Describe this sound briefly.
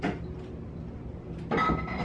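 Wooden kitchen cabinet and the things inside it knocking and clinking as someone rummages in an upper cupboard and takes out a jar. There is a string of short, sharp knocks, two of which ring briefly like glass or a jar being set down or bumped.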